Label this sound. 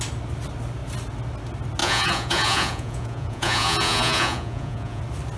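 starter motor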